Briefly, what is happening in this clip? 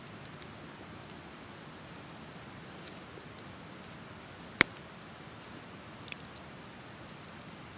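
Campfire crackling: a steady faint hiss with scattered sharp pops.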